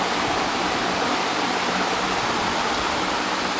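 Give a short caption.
Steady, even rushing noise with a faint low hum underneath, holding one level throughout; no chewing or other distinct sound stands out.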